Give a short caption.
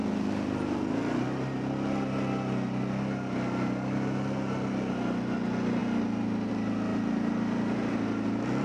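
Kawasaki Brute Force 750 ATV's V-twin engine running steadily under way, its pitch rising and dipping slightly with the throttle.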